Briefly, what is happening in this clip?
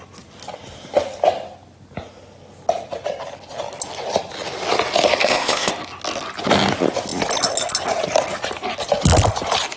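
A dog close to the phone, with irregular clicks, knocks and rustling from its moving about on a hard tiled floor and the phone being handled.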